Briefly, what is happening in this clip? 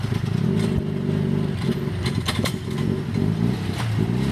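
Tuk tuk's small engine heard from inside the open passenger cab, running loud and steady. Its pitch rises and falls again and again as it speeds up and eases off in stop-and-go traffic.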